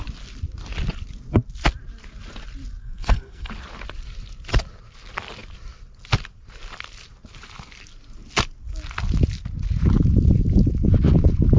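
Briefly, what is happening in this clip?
Bare hands scooping and kneading wet mud on stony ground, making soft squelching and crumbling noises.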